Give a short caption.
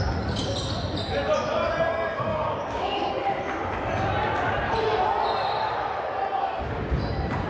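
Live sound of a basketball game in a gym: a basketball bouncing on the hardwood court, heard as repeated sharp thuds, under a steady mix of shouting players and chattering spectators, all echoing in the hall.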